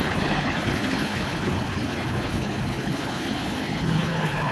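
Road traffic at a roundabout: a town bus's engine running as it passes close by and pulls away, over a steady background of traffic. A horn begins sounding faintly near the end.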